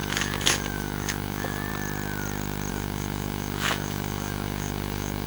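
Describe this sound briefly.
A steady low hum made of several fixed tones, with a few sharp clicks.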